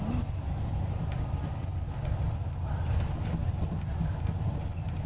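Steady low rumble of a bus's engine and tyres heard from inside the cabin while it cruises along the road.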